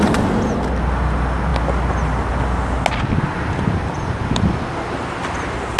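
A baseball bat hitting a ball twice, two sharp cracks about three seconds apart over a steady outdoor background.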